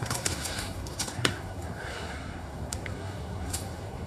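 A few faint, scattered metallic clicks and rattles of an air-hose chuck being handled and fitted onto the Schrader valve stem of a motorcycle wheel, just before inflation.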